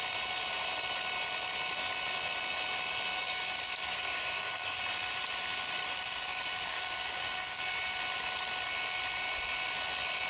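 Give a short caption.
Ryobi cordless impact driver running steadily with no load, a constant motor whine, under a spray of water hissing down on it; the tool keeps running with its battery's circuit board bare and wet.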